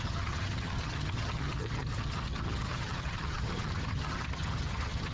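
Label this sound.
fountain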